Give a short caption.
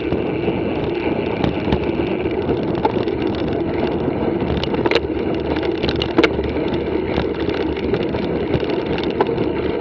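Wind and tyre noise picked up by a camera mounted on a mountain bike rolling down a paved lane: a steady rumble.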